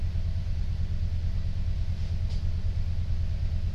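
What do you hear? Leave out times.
A city transit bus's engine idling while the bus stands at the stop: a steady low rumble. A few light clicks sound over it.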